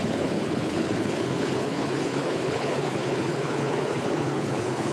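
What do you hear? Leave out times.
A field of dirt-track modified race cars with V8 engines, running together on a dirt oval. It is a loud, steady blend of many engines whose pitch rises and falls as cars throttle up and lift.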